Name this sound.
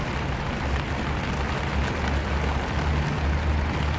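rain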